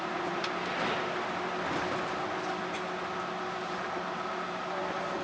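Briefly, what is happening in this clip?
Yurikamome rubber-tyred automated guideway train running steadily, heard from inside the car: a constant running rumble with several steady humming tones from the drive, and a few faint ticks.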